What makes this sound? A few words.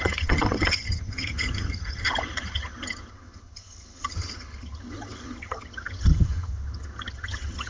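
fish splashing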